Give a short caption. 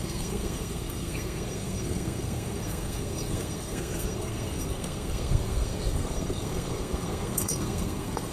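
Steady low wind rumble on the microphone, with scattered sharp clicks and ticks from fishing rods and gear being handled.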